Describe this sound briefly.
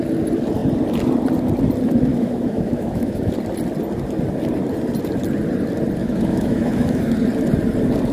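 CP 0450-series diesel multiple unit (UDD 0466) standing at the platform with its diesel engines idling: a steady engine drone with a constant hum, growing gradually louder.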